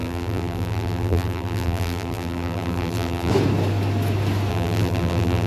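Steady low machinery hum inside a passenger boarding bridge at an aircraft stand, growing a little louder about three and a half seconds in, with a few soft knocks.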